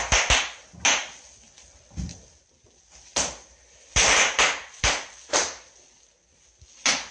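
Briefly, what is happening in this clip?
Bubble wrap popping under the wheels of a knee scooter rolling across it: sharp pops, some single and some in quick runs, with short quiet gaps between.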